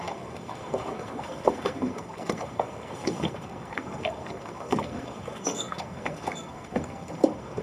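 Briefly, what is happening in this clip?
Water lapping and dripping at the water's edge, with many small, irregular knocks and clicks.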